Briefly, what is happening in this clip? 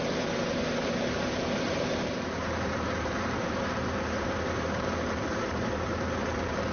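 Pitts Special biplane's piston engine and propeller running steadily, heard from inside the cockpit.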